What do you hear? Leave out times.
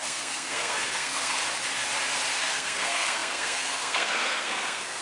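Fire hose spraying water on burnt-out cars, a loud steady hiss and rush of water.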